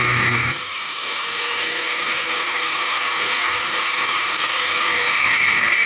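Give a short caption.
Angle grinder grinding down the tabs of an aluminium Shimano XT crank spider. The motor runs at full speed.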